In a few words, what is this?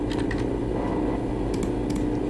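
keyboard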